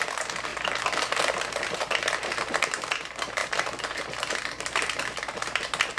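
Ice cubes and water rattling and sloshing in a plastic shaker cup that is being shaken hard and fast without a break. The rattle stops near the end.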